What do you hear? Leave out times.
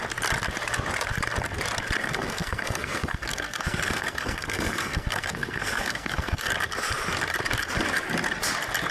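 Footsteps crunching on gravel and dirt with wind noise and gear rustling on a body-worn camera's microphone, a steady hiss under many irregular short knocks.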